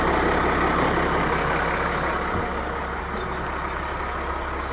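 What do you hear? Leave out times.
Cummins 8.3-litre C-series 12-valve diesel in a Peterbilt 330 semi, fitted with compound turbos, running steadily at idle.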